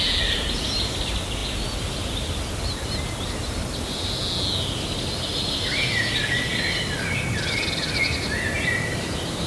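Songbirds singing: quiet, overlapping phrases of high chirps and trills, some falling in pitch, over a faint low rumble.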